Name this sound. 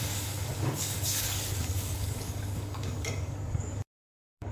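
pouring water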